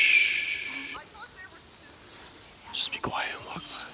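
A person hushing with a long "shhh" lasting about a second, then a short soft whispered sound near the end.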